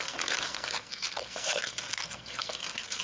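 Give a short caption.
Several raccoons eating close by, crunching dry kibble and Froot Loops cereal in a dense run of small crunches and clicks.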